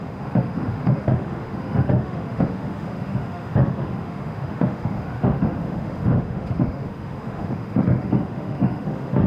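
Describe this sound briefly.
Distant aerial firework shells bursting in rapid, irregular succession.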